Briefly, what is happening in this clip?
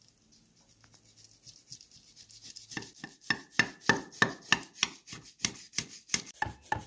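Kitchen knife cutting through a baked cheese-topped chicken and rice casserole in a ceramic dish.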